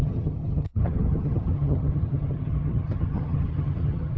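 Wind noise buffeting the microphone of a camera riding along on a bicycle, steady and heaviest in the low end, broken by a brief dropout just under a second in.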